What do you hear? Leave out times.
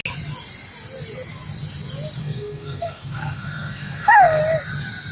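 Outdoor ambience.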